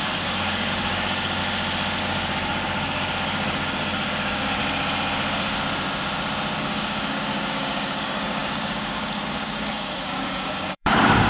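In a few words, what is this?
track machine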